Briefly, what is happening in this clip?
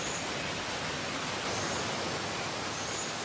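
Steady rush of water, a flowing river in the wet season, with three faint short high chirps over it.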